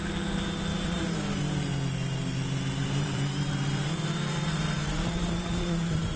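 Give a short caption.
DJI Flamewheel F450 quadcopter's four motors and propellers buzzing in flight.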